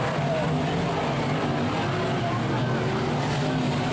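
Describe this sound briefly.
Dirt-track race car engines running and revving as the cars circle the oval, a steady loud din with rising and falling pitch.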